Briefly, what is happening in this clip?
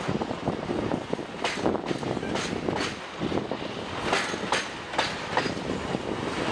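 Freight train hauled by an Indian Railways WDG4G diesel locomotive passing, its engine working under load while the wheels click over the rail joints many times over a steady rumble.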